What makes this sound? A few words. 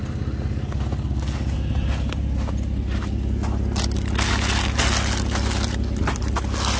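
car engine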